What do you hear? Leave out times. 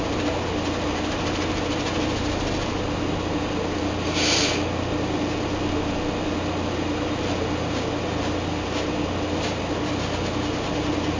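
Steady mechanical hum with a hiss.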